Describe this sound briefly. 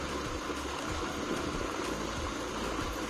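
A vehicle driving along a street, its engine running steadily over road noise.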